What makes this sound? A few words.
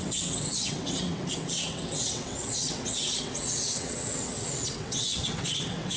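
monkey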